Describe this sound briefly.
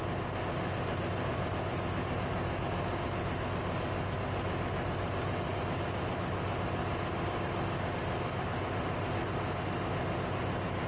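Ship's engine-room machinery running steadily: a loud, constant drone with several steady hum tones underneath and no distinct knocks or changes.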